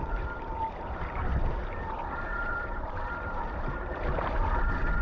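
Wind rushing over the microphone and water hissing around the hydrofoil mast of a SUP foil board riding over open-ocean swell, with faint whistling tones coming and going; the rush grows louder near the end.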